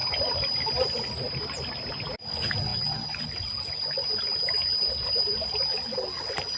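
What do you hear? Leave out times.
Water trickling and splashing down the bowls of a tiered stone garden fountain, over a steady high-pitched drone.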